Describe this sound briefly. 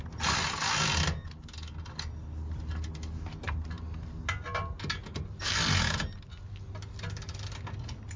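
Hand ratchet clicking in quick runs, with scattered clinks of tools and metal parts, as a car's front suspension spindle is bolted up; a steady low hum runs underneath.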